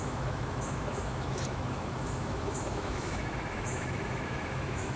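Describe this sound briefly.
Woodland ambience: a steady low background rumble.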